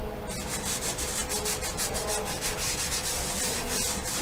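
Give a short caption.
Cotton makeup pad rubbing charcoal powder into drawing paper in repeated scrubbing strokes.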